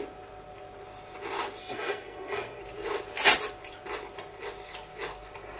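Potato crisps being chewed: faint, crackly crunches at a steady pace of about two a second, one louder crunch about halfway.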